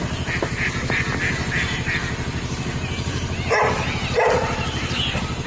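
Two short, loud animal calls about half a second apart, over a steady low hum. A run of faint high chirps comes before them.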